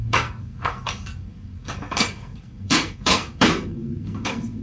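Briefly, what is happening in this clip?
Hand tools clicking and knocking against a tight bicycle part that is being worked loose.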